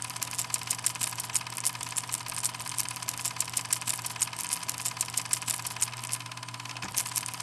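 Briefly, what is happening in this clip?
A machine running.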